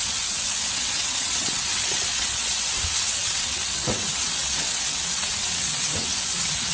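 Thin smashed beef burger patties frying on a hot Blackstone flat-top griddle, a steady even sizzle.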